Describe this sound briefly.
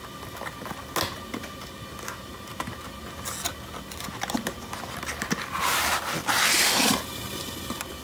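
Cardboard pizza-dough box being handled and opened.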